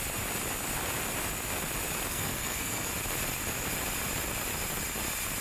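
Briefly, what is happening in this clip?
Handheld angle grinder scoring a groove dry into a stone tile: a steady grinding noise over the motor's high whine.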